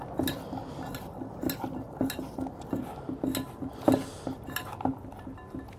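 A hand mixing pomegranate seeds, dates, herbs and walnuts in a stainless steel bowl, with repeated light clicks and taps against the steel, roughly twice a second.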